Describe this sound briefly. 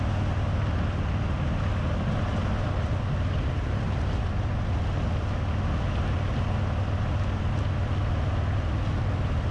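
2018 Harley-Davidson Fat Bob's V-twin engine running steadily under way, picked up by a handlebar-mounted camera, with a constant rush of wind noise over it.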